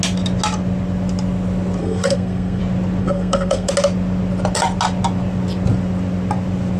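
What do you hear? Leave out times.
Cups and cutlery clinking and knocking as they are handled while making coffee, about fifteen scattered light clinks over a steady low hum.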